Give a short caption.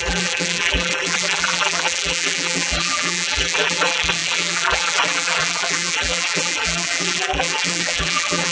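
Cucumber and canned tuna sizzling in a hot nonstick frying pan over a gas flame while being stirred with long cooking chopsticks.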